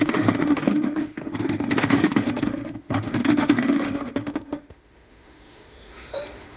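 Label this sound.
washing machine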